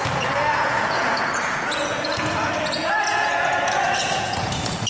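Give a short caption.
Live sound of a basketball game on a hardwood court: sneakers squeaking in many short, sharp chirps as players cut and stop, with the ball bouncing on the floor, in a large, echoing hall.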